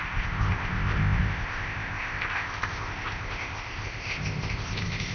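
Steady low rumble of idling engines from cars and trucks queued to drive onto a roll-on/roll-off ship, over a haze of harbour noise.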